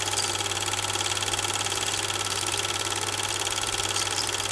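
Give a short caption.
Super 8 film projector running: a steady motor hum and whir that never changes, with a few faint ticks.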